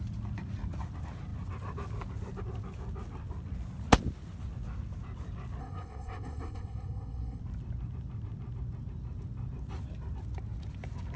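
Adult German Shepherd dogs panting close by. A single sharp click about four seconds in.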